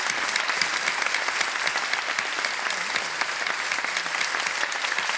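Audience clapping in steady, dense applause: the cue for the guessing player to come back into the room.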